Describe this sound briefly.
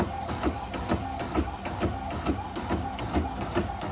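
Epson WorkForce WF-7710 inkjet printer printing a page.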